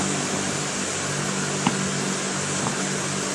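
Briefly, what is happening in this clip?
A steady electrical hum with hiss, like a fan or appliance running in a small room, with a few faint short clicks scattered through it, about four in all.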